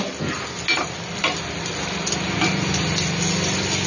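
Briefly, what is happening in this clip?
Butter melting and sizzling in an enamel saucepan, stirred with a wooden spatula that knocks against the pan now and then.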